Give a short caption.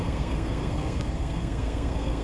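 Heavy diesel engine running steadily with a low rumble.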